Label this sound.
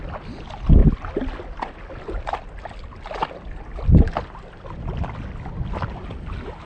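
water lapping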